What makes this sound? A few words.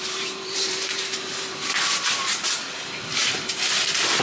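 tarp rustling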